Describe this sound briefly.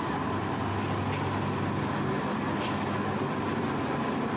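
Bangladesh Railway intercity express passenger coaches rolling past close by. It is a steady rumble of wheels on rails, with scattered clicks as the wheels cross rail joints and a thin steady high tone.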